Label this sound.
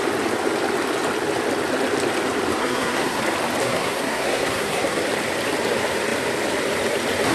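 stream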